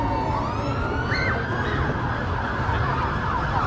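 Emergency vehicle siren wailing, its pitch sliding slowly down and back up, then switching to a fast warbling yelp near the end, over steady background noise.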